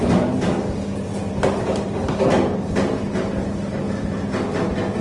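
Kitchen utensils and dishes clattering: several separate knocks and clinks, over a steady low hum.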